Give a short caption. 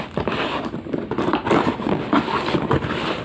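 A plastic courier parcel being cut and opened by hand: irregular crinkling, rustling and crackling of the plastic wrapping, with sharp clicks throughout.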